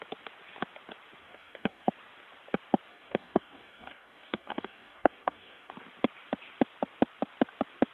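A young puppy at play, making irregular sharp clicks and taps. They are sparse at first, then come several a second through the second half.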